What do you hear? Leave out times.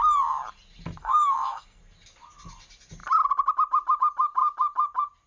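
Zebra dove (perkutut) cooing.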